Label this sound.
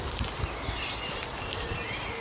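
birds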